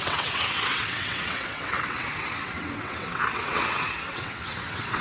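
Small battery-powered robot race car running across a tiled floor: its electric drive motors and wheels give a steady hiss that swells and fades, with a few short high squeaks.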